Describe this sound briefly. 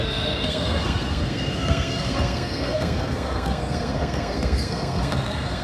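Echoing din of a large gym hall: indistinct voices, with basketballs bouncing on the hardwood floor.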